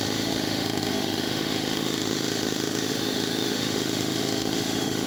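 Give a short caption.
O.S. FS-26S-CX single-cylinder four-stroke nitro glow model engine running steadily with its jet set rich.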